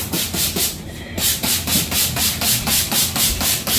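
Hand trigger spray bottle pumped rapidly, spraying cleaner in quick hissing bursts about six or seven a second, with a short pause about a second in.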